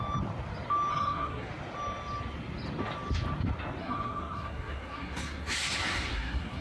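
Reversing alarm on a 1998 International 4900 dump truck beeping about once a second, five times, over the low running of its DT466E inline-six diesel as it backs up. The beeping stops, and about five and a half seconds in there is a loud burst of air hiss, the truck's air brakes.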